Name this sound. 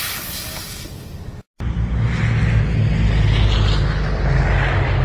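aircraft engine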